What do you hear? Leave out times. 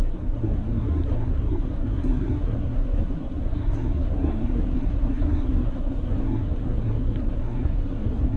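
Steady in-cab drone of a Mercedes-Benz Sprinter 519 CDI minibus cruising at motorway speed: its V6 diesel engine running with tyre and wind noise. It is a deep rumble with a steady low hum on top.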